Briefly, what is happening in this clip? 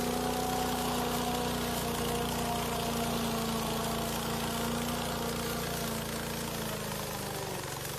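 Engine of a tracked remote-control mower running steadily as it drives through and cuts thick weeds.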